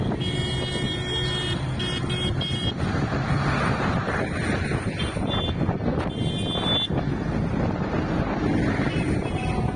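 Diesel tractor engines running as a procession of tractors approaches, with short high horn toots about half a second in and again around five and a half seconds in.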